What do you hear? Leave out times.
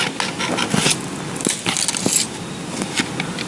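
Thin clear plastic sheet crackling and crinkling as it is handled and peeled off a dried hot-glue shape.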